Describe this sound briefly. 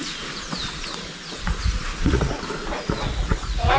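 Cattle mooing.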